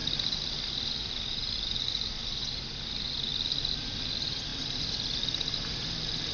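High-pitched trilling animal calls, a chorus repeating about once a second, over a steady low rumble.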